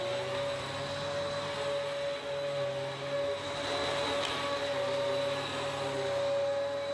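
Dyson DC14 upright vacuum cleaner running, a loud steady whine over rushing air, with one faint click about halfway through. The owner suspects something loose, another screw, rattling about inside it.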